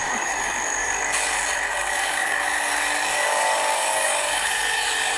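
EzyLif VBS8 350 W 8-inch band saw cutting a curve into a wooden board: a steady saw noise over the running motor's hum. The cutting noise drops away near the end.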